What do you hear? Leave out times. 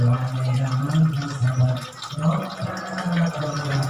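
Water gurgling and trickling into a small bowl, over a low, uneven hum that breaks off briefly now and then.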